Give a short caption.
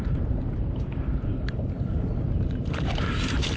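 Wind on an action-camera microphone on open water.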